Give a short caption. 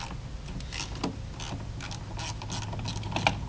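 Hand ratchet and socket clicking in short runs while loosening the battery cable's terminal nut, with scattered metal clinks of tool on terminal.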